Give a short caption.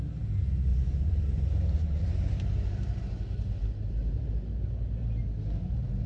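Quaddragon off-road buggy engine running, a steady low rumble.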